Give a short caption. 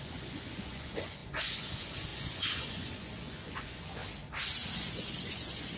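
Automatic painting machine's spray gun spraying a finish coat.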